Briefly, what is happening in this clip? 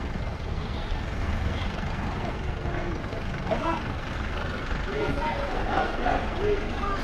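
Engine of a police jeep running at low speed close by, a steady low rumble.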